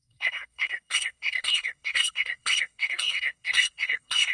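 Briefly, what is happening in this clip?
Male grey francolin calling.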